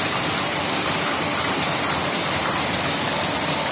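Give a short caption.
Torrential rain pouring down steadily, a dense unbroken hiss of downpour on roofs and the flooded street.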